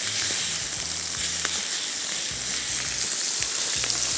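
Chicken breast pieces sizzling in hot oil in a frying pan: a steady frying hiss, with a few light clicks as the pieces are moved.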